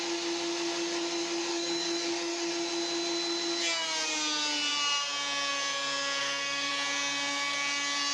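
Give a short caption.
Electric surface planer running with a steady whine while beech boards are fed across the cutter block.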